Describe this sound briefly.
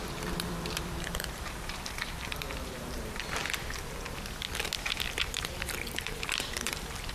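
Several cats eating together from one bowl.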